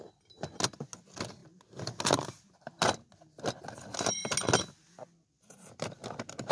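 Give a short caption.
Keys and small metal tools clinking and rattling as hands rummage through a pickup truck's door pocket, in irregular bursts with short pauses between.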